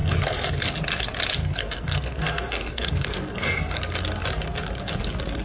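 Carbonated lemonade fizzing in a glass: a dense crackle of fine bubble pops over a low rumble, cutting off suddenly near the end.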